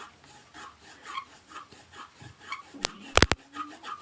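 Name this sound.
pencil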